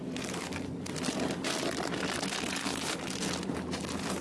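Plastic groundbait packets crinkling and rustling as they are handled and opened, with one sharp click about a second in.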